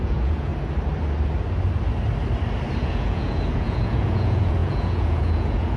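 Low, steady rumble of an approaching freight train's NSW 81 class diesel-electric locomotives, their EMD two-stroke engines working, growing slightly louder as they near. A run of faint, high, short chirps comes about twice a second through the middle.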